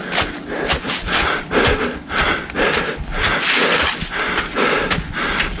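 A runner's footsteps on a leaf-covered forest trail, about two a second, with his breathing between the steps.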